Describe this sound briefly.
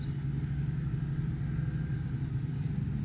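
A motor vehicle's engine running close by.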